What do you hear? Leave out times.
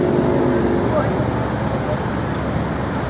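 Road traffic in a jam: vehicle engines running.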